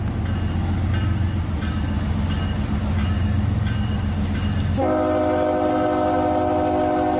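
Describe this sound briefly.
Diesel locomotives of a CSX intermodal freight train rumbling steadily as the train pulls out after a stop.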